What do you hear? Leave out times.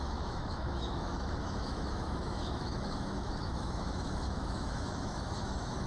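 Steady outdoor background noise: a low hum of distant traffic with occasional faint bird chirps.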